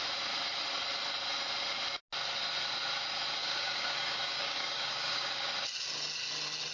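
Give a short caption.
Homemade wood lathe running while a hand turning tool cuts a spinning wooden spindle: a steady scraping, shaving noise over a faint motor hum.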